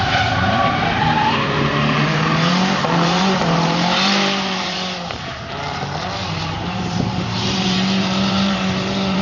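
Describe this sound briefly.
Drift car's engine revving, its pitch rising and falling with the throttle, over the hiss and squeal of rear tyres sliding sideways in a smoking drift.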